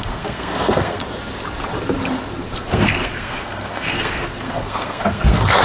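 Small boat rocking at sea, water slapping against the hull with scattered light knocks, and a louder rush of noise near the end.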